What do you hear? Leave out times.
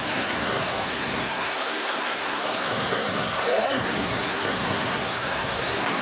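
Shallow stream running over rocks.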